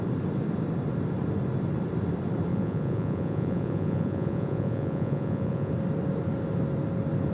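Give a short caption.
Steady drone of an airliner cabin with the engines and air system running.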